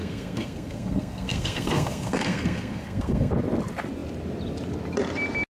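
Rough outdoor street noise with a low rumble, broken by four sharp knocks or bangs; the sound cuts off suddenly near the end.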